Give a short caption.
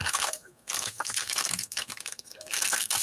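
Foil wrapper of a 2019 Topps Tier One baseball card pack torn open by hand and crinkling.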